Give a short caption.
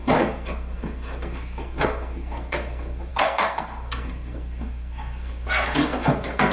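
Metal hold-down clamps and clamp posts being set into the holes of a workbench top and adjusted.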